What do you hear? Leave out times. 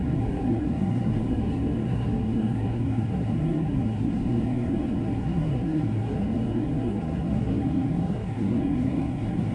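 Boeing 737-800's CFM56 jet engines heard from inside the passenger cabin during the climb after takeoff.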